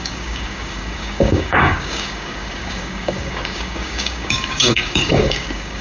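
Knife and fork clinking and scraping against a ceramic plate while meat is cut. There are a few sharp clinks, the loudest just under one and a half seconds in, and another cluster around four and a half seconds in.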